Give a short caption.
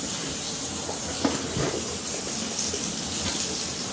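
Bathtub tap running, water pouring steadily into a jetted tub as it fills.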